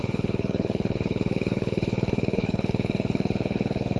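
Small engine running steadily with an even, rapid pulse, driving a water pump that draws water out of the pit through a hose.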